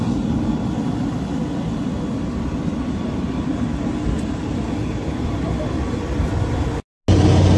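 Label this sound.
airplane engine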